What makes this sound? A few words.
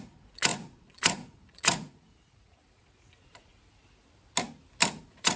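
clutch lever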